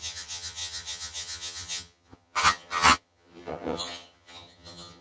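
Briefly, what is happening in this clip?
Steel jaws of a bench vise being scrubbed by hand with a crumpled pad, in several separate bursts of rubbing, some in an even fast rhythm.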